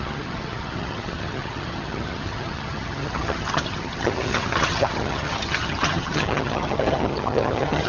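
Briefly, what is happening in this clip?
Steady rush of a fast-flowing river current.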